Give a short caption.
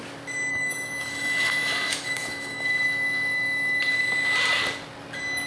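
RC rock crawler's electric drive motor and gearbox whining in short bursts, with knocks and clatter as the big tyres and chassis climb over bricks.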